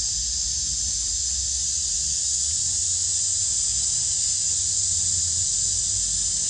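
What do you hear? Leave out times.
Steady high-pitched drone of an insect chorus in woodland.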